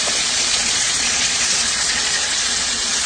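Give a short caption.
Baby carrots, red bell pepper strips and chopped onion sizzling steadily in melted butter in a skillet as they sauté.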